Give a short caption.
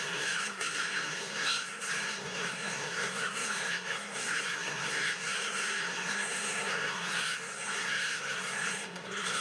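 Wood lathe turning a wooden blank at about 1800 RPM while a carbide-tipped turning tool takes small scraping cuts, rough-rounding the blank. Uneven scraping of the cutter on the wood over a steady hum.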